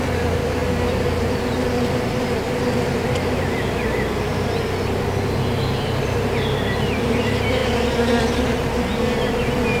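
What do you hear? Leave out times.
Honeybees buzzing at the entrance of a top-bar hive: a steady hum of many wings as bees fly in and out close by.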